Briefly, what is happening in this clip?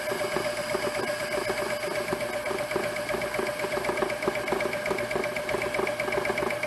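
Antique refrigeration compressor running steadily as it pumps pressure up on the high side.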